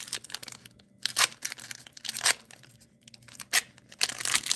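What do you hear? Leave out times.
Foil wrapper of a 2023-24 Panini Donruss basketball hobby pack being torn open and crinkled by hand: a run of crackly tears and crinkles with a couple of short pauses.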